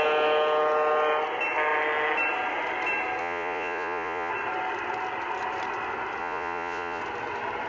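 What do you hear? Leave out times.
The sound system of an MTH Proto-Sound 2 Union Pacific propane turbine model locomotive sounds its horn: one long blast.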